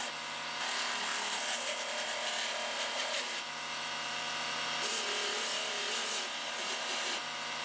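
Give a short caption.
Bench grinder running with the steel head of a Proto ball peen hammer pressed against its wheel: a steady motor hum under the hiss of the wheel grinding steel.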